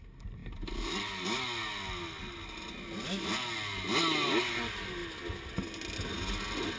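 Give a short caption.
Dirt bike engine running as the bike rides a dirt trail, its pitch rising and falling with the throttle.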